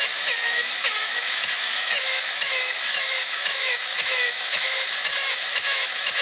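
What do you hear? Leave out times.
Electric drill turning a homemade boring bar whose cutter is taking a heavy cut from the inside wall of an aluminium Minarelli 1E40QMB-type crankcase, opening it up to clear a stroker crank.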